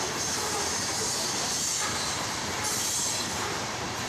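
Freight train of covered hopper cars rolling through a curve: a steady rumble of wheels on rail, with high-pitched squeal from the wheel flanges that comes and goes.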